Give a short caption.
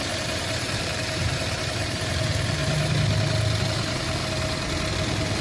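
Maruti Suzuki Swift engine idling steadily, with a constant whine running through it.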